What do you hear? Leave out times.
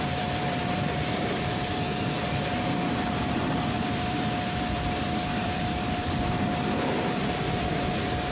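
Pressure washer running, its jet of water hitting an alloy wheel and tyre in a pre-rinse, with a steady whine over the noise of the spray.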